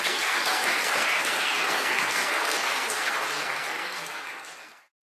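Audience applauding steadily at the close of a lecture, the clapping cut off abruptly about five seconds in.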